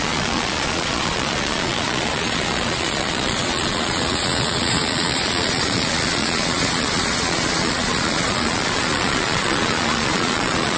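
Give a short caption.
Small creek waterfall spilling over rock ledges.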